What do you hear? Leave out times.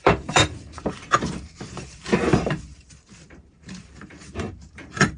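Parts of an old rusty metal pulley block being taken apart and handled: metal clinks, knocks and scrapes as the axle pin, sheave and hook are worked loose and set down.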